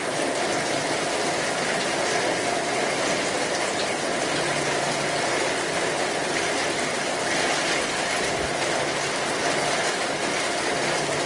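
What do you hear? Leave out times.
Steady heavy rain, an even, continuous hiss of falling drops that keeps the same loudness throughout.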